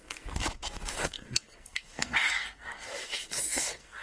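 Two people eating a stretchy mochi-skin dessert with metal spoons: wet mouth and slurping sounds and heavy breaths through the nose, with a few sharp clicks.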